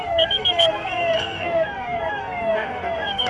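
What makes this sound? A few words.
siren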